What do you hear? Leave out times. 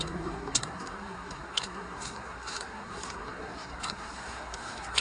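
A person chewing fried fish and french fries close to the microphone, with many small irregular mouth clicks and smacks, over a steady low background hum.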